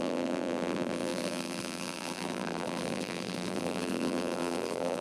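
Cordless drill running steadily with its bit in a seized screw in a chainsaw's engine casing, drilling the screw out; the motor's pitch sags under load partway through and climbs again near the end.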